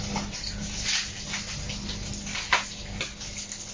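A few short crinkles and tears of a plastic seasoning sachet being torn open by hand, over a steady hiss and low hum from the kitchen stove.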